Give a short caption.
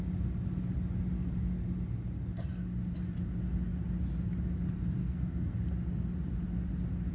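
Steady airliner cabin noise in flight.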